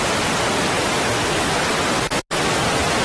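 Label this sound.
audio static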